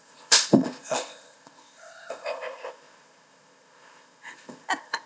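A heavy thud of a person falling onto a carpeted floor about half a second in, followed by a short cry and, near the end, laughter.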